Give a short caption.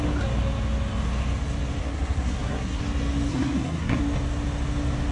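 Diesel engine of a Volvo crawler excavator running under load as it digs and swings soil.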